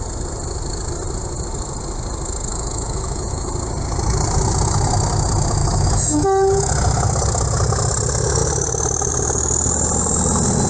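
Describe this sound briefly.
Diesel locomotive approaching through the station.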